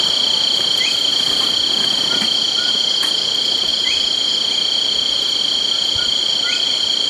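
A steady, high-pitched insect drone, with a faint short rising bird note heard three times about three seconds apart. The drone stops abruptly just before the end.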